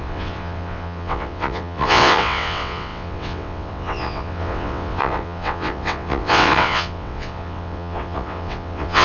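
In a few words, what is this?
electric screwdriver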